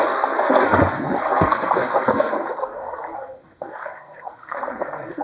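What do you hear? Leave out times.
A person splashing and swimming in a shallow creek. Heavy splashing comes first.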